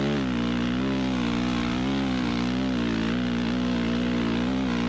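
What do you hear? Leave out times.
Dirt bike engine running while riding, its note wavering up and down steadily with the throttle.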